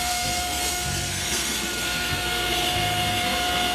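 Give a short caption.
Table saw running at full speed with a steady whine while its blade cuts an angled edge off a wooden piece pushed through on a clamped jig, the rasp of the cut rising and falling over the motor tone.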